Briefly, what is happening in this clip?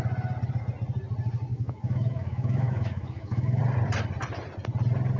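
An engine running steadily and low-pitched with a fast even pulse, with a few light clicks and scrapes of a metal trowel in potting soil.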